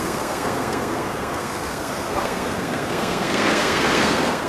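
Steady rushing of wind and street traffic. A car passes close by near the end, bringing a brief swell of tyre and engine noise.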